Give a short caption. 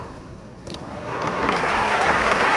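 A sharp crack of a racket striking a tennis ball.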